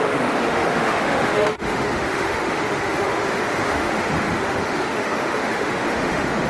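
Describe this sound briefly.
Hurricane-force wind and wind-driven waves washing over a seawall, a steady rushing noise.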